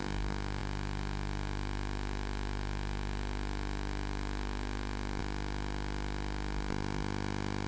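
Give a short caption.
Steady electrical hum and hiss with a few faint clicks.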